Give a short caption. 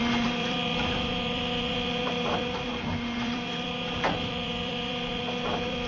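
Electric motors whirring steadily as the mechanisms of a motorised weapon platform with a gun turret move.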